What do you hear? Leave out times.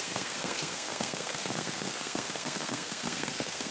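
Steady rain falling, with drops hitting an umbrella held overhead and the wet road: a dense, even stream of small drop ticks.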